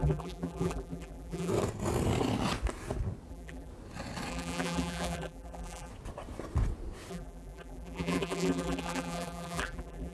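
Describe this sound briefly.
Utility knife slicing through packing tape on a cardboard box: irregular scraping, tearing strokes of the blade through tape and cardboard, with sharp clicks and knocks as the box is handled.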